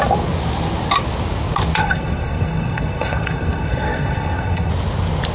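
A ladle scooping stew out of a cast iron Dutch oven, knocking against the pot in a few light clicks, the sharpest two close together about one and a half seconds in. A faint low hum runs underneath.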